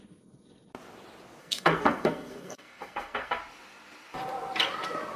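Knocking on a wooden front door: two quick runs of sharp raps about a second apart.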